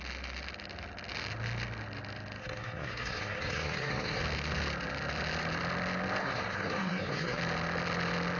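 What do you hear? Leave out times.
Motorcycle engine running as it rides along, under a steady rushing road and wind noise.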